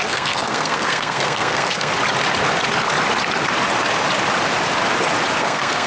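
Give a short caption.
Water splashing and churning as a mass of farmed eels thrash over lumps of paste feed in a tank.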